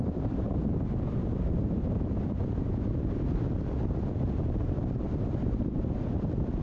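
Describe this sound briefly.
Steady rumble of a car driving at speed: tyre and road noise mixed with wind rushing over the microphone, even throughout with no engine pitch changes.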